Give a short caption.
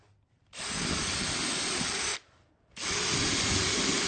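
Cordless drill boring holes into a pine chair leg.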